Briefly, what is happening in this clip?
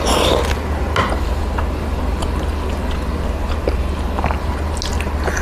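Close-miked wet chewing and mouth sounds of a person eating soft, milk-soaked rasabali.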